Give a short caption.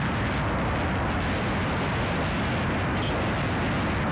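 Steady rush of wind buffeting the microphone, mixed with the running of a motorcycle being ridden along a road.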